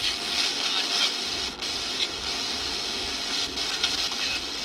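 Static hiss from a GPX AM/FM portable radio's speaker as its tuning dial is turned, with no station coming in clearly. The hiss dips briefly twice.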